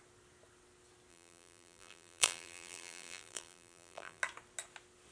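A pocket lighter struck once about two and a half seconds in: a sharp click followed by a short hiss of the flame, lit to shrink heat-shrink tubing over a soldered wire joint. Around it, small clicks of wires and tubing being handled, over a faint steady hum.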